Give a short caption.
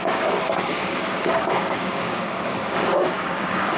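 Spatula scraping and knocking irregularly against a non-stick pot as raw chicken mince is stirred into frying onions and spices, over a steady sizzle.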